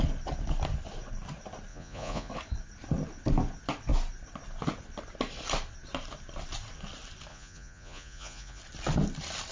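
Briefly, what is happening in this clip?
Small cardboard box and its inner cardboard tray being handled during unboxing: scattered taps and clicks as the box is opened and the tray is slid out and turned in the hands.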